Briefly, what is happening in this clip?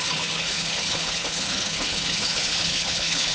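Fowler single-cylinder traction engine running steadily under load, driving a sawbench by a flat belt: a steady hum with a dense hiss over it that grows a little louder.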